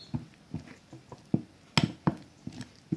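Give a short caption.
A metal spoon stirring curry powder and sauces into a thick paste in a small glass bowl.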